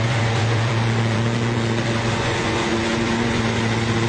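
Hazelnut husking thresher (patoz) running steadily: a constant machine drone with a broad rushing noise over it.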